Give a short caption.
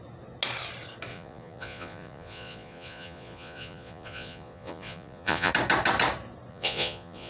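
Metal spoon stirring gravy in a stainless steel skillet, scraping the pan in repeated strokes.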